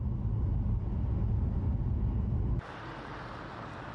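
Outdoor background noise from field footage: a loud low rumble that cuts off at about three seconds into a steadier, quieter hiss.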